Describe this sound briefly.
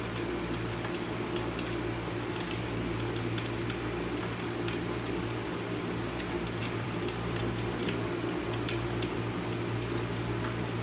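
Fireplace crackling: scattered, irregular sharp pops and ticks over a steady low hum.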